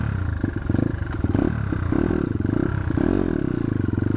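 Dirt bike engine running just after starting, revved up and down several times.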